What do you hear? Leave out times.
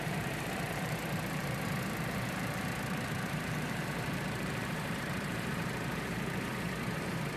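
Vauxhall Corsa's 1.2-litre 16-valve four-cylinder Ecotec petrol engine (A12XER) idling steadily with the bonnet open.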